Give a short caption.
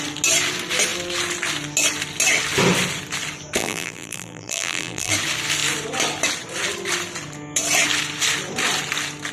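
Metal spatula scraping and clinking against a metal kadai while stirring dried red chillies and bay leaves as they dry-roast.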